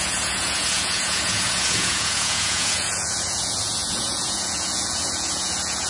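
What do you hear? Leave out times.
Steady hiss of a water jet from a hose nozzle spraying into the fins of a window air conditioner's coil, rinsing off foaming cleaner.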